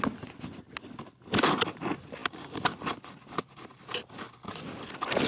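Close-up scraping and rustling handling noise, broken by many sharp clicks, with louder bursts about one and a half seconds in and near the end.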